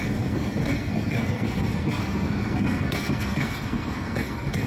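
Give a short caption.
Departing Pakistan Railways Tezgam passenger coaches rolling past, a steady rumble with the wheels clicking over the rail joints.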